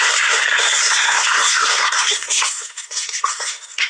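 Spray bottle sprayed rapidly and repeatedly, making a dense hiss of mist that thins out about two and a half seconds in to scattered short clicks and spritzes.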